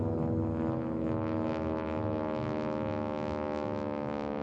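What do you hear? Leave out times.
North American SNJ-5 Texan's Pratt & Whitney R-1340 nine-cylinder radial engine and propeller droning steadily in an aerobatic pass.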